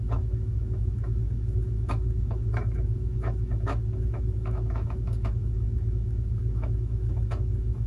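Irregular light clicks and taps from small parts being handled and fitted at the tail of a foam RC model airplane, over a steady low hum.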